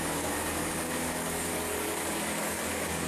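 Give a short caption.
Great Western Railway diesel multiple-unit trains. First a unit running along the line.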